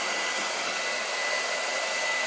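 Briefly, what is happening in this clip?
Handheld hair dryer running steadily on one setting: a continuous blowing hiss with a thin, steady high whine over it.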